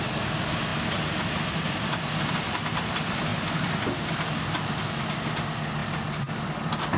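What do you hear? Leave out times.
John Deere tractor's diesel engine running steadily as it pulls a tipping trailer over loose earth.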